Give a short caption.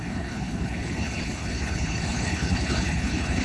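Freight train rolling past.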